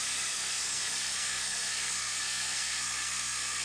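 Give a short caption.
Ryobi One+ 18V brushless impact driver hammering steadily under load as it drives a 6-inch lag screw into a wooden log, a loud, even rattle of rapid impacts.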